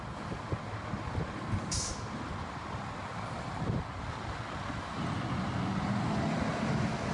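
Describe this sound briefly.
Emergency vehicle engines running at a fire station as the apparatus responds, a steady heavy low rumble.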